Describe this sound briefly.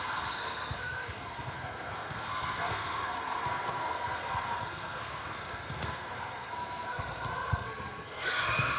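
Busy volleyball hall ambience: balls thudding on the floor and off hands across the courts, over a crowd of many voices.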